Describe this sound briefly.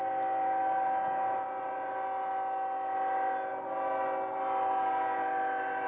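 GE ES44AC diesel locomotive's multi-note air horn blowing long blasts as the train approaches.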